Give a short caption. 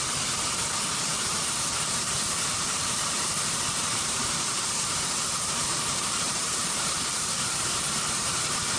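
Glassworking torch flame hissing steadily.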